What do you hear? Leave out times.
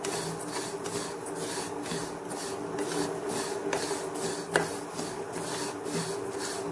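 Spatula scraping and stirring black sesame seeds as they dry-roast in a pan, in rhythmic rasping strokes. A steady hum runs underneath.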